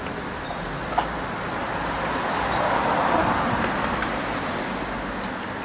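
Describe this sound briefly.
Outdoor road-traffic noise.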